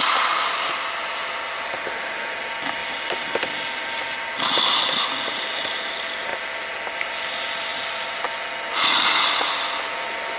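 A person lying on her back snoring: three long, noisy breaths about four and a half seconds apart.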